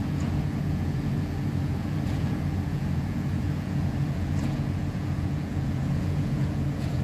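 Concrete pump's engine running steadily, a deep even rumble, with a faint sharp click about every two seconds.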